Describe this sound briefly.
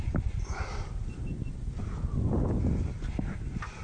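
Wind rushing over the microphone as a large steel-pipe swing arcs back and forth.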